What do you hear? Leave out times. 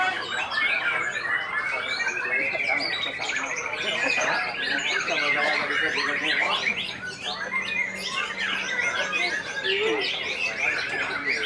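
White-rumped shama (murai batu) singing without a break: a fast, dense run of whistles, trills and chatter.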